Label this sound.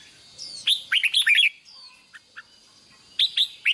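bulbul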